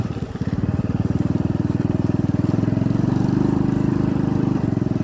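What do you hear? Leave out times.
Motorcycle engine running steadily at low, even speed, heard from on board the bike.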